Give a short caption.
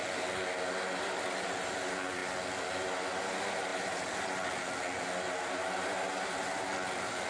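Motorcycle engine running steadily at an even pitch as the bike rides round the wooden wall of a well-of-death drum.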